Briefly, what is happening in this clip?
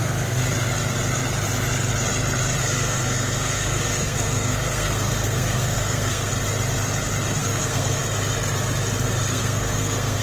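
Boat engine running steadily at speed, a loud even drone with a strong low hum and a steady hiss above it, holding one pitch throughout.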